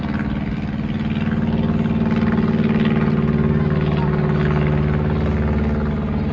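Single-engine propeller plane towing a banner, its piston engine and propeller droning steadily as it flies past. It grows louder about two seconds in, and its pitch sinks a little as it moves away.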